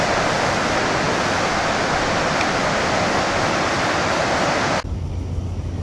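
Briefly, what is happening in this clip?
Steady, even rushing of running water, like a mountain torrent or waterfall.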